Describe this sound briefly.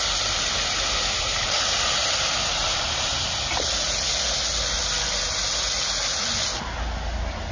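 Marinated chicken dropped into hot ghee and oil in a pan: a loud sizzle that starts suddenly.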